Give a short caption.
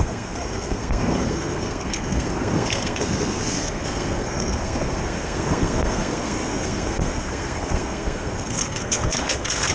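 Shallow surf sloshing and swirling around the legs while a long-handled metal sand scoop digs into the bottom, with a few scattered knocks.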